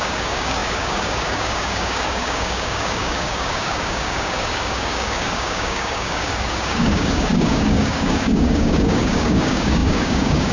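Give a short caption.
Steady rain falling, an even hiss.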